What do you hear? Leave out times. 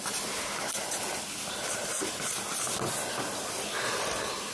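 Pencil scratching across paper in quick, short sketching strokes.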